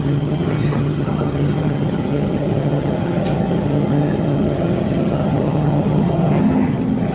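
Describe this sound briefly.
Singapore MRT train at a station.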